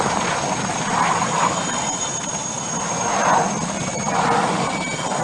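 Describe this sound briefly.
Military Aérospatiale Puma helicopter running in a low hover, its rotor noise steady under a high wavering turbine whine.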